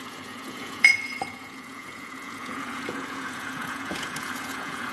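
Vacuum filtration set-up still under suction, with a steady hum and a hiss that grows stronger from about halfway. About a second in there is one sharp glass clink with a brief ring as the Büchner funnel is taken off the filter flask.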